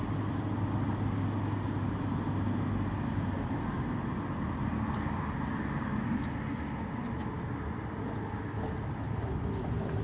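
Inside a moving local bus: a steady engine drone and road noise. A strong low hum eases off about halfway through, with a few faint rattles.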